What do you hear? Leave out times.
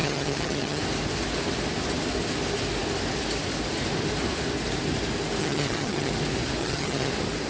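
Steady mechanical rumble and rattle of a NEWTEC Celox potato-sorting line running, with its conveyors and feed channels moving fingerling potatoes as they tumble through the machine.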